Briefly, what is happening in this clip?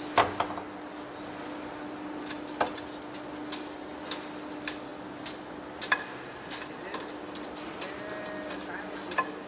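Heavy-duty lathe turning a large steel rotor shaft, with a steady hum from the machine as the tool bit cuts. Sharp metallic clinks and ticks come irregularly from steel chips breaking off at the tool.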